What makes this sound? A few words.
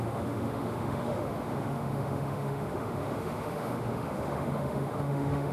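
ship engine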